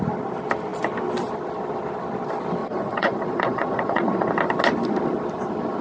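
Light clicks and taps of a wooden popsicle-stick frame and a paintbrush being handled on a newspaper-covered table, a cluster of them from about three seconds in, the sharpest about four and a half seconds in, over a steady faint hum.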